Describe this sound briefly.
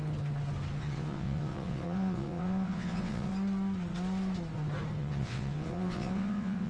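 Volvo 245 folkrace car's engine heard from inside the cabin. It revs up and down again and again through the corners.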